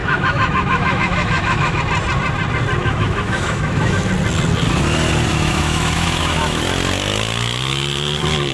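Small motorcycle engine running close by, rising and then falling in pitch near the end as it is revved.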